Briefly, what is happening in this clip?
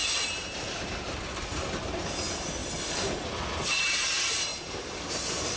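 Freight wagons (grain hoppers and open-top gondolas) rolling past: a steady rumble of steel wheels on rail with irregular clanks and clatter, and a short high-pitched wheel squeal that comes and goes several times.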